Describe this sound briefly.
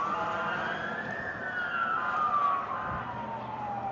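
Emergency vehicle siren wailing.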